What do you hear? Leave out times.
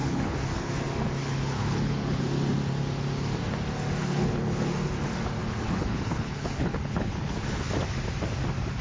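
Motorboat running at speed: a steady engine drone under wind buffeting the microphone and the hull rushing through choppy water.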